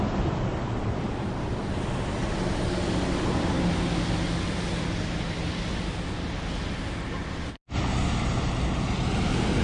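Buses driving past on a wet road: steady tyre spray hiss over a low engine drone. After a cut, a coach runs close by, and a short horn toot sounds near the end.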